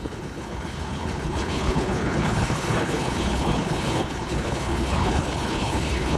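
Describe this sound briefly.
Loaded tank cars of a freight unit train rolling past, a steady loud rumble of steel wheels on the rails.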